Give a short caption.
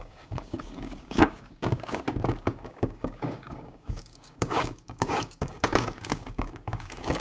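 Sealed trading-card boxes handled on a tabletop: irregular knocks and taps of cardboard on the table, with crinkling of the plastic shrink-wrap being pulled off.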